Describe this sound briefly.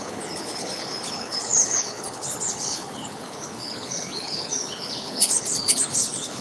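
Small songbirds chirping and twittering in quick, high-pitched bursts throughout, over a steady outdoor background hiss.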